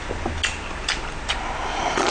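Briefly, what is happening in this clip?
Mouth sounds of eating cold noodle soup: a few small wet clicks of chewing.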